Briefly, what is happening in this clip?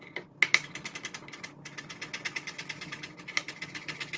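Chef's knife chopping carrots on a plastic cutting board.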